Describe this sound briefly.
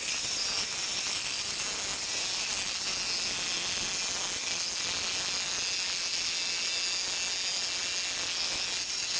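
Corded Skil jigsaw cutting into a metal wing-stand bracket.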